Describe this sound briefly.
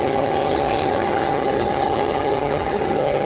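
Inside a Rinkai Line electric commuter train as it runs and brakes into a station: a steady rumble of wheels and car body, with the motors' whine held in several steady tones.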